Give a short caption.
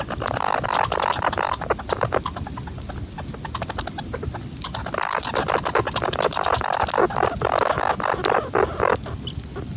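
Red squirrel chewing bird seed close up.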